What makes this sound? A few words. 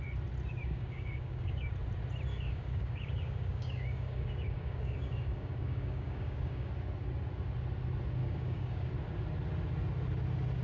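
diesel train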